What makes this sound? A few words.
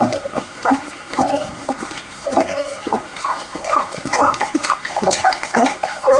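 puppy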